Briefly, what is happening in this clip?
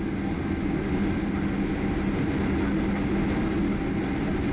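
Cabin noise of a Boeing 737-800 taxiing, its CFM56 turbofan engines at low power: a steady rumble with a low hum.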